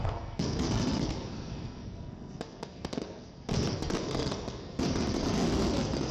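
Aerial firework shells bursting: sudden loud booms about a second and a half, three and a half and five seconds in, each trailing off in a long echoing tail, with a quick run of small crackling pops between them.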